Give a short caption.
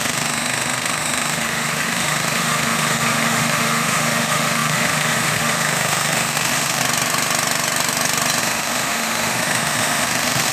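Small air-cooled engine running steadily, driving a mini extruder that is pressing out floating fish feed pellets.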